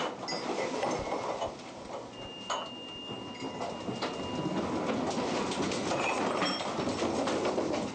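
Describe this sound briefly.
A ship's bridge clattering, rattling and banging as the ship rolls heavily in a storm, with a rushing din of wind and sea behind it; it starts abruptly.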